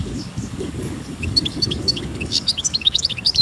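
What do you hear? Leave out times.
Caged European goldfinch singing in two spells of rapid, high twittering, over a steady low background noise.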